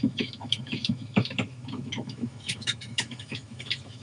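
Coax cables and their connectors being handled: irregular light clicks and rustling as the cables are moved and a coax tester is connected to a port.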